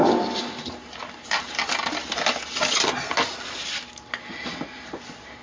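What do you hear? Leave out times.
Cardstock and paper strips handled and slid across a craft mat: scattered rustling and rubbing with a few soft knocks.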